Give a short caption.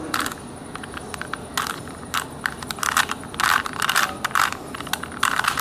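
Plastic 3x3 Rubik's cube being turned by hand: quick runs of clicking and scraping as the layers snap round, with short pauses between runs of turns.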